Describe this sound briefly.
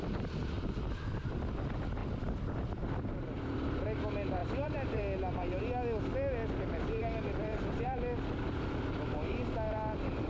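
Motorcycle riding along at road speed: the engine running steadily under heavy wind noise on the microphone.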